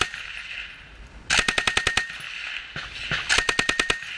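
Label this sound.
machine gun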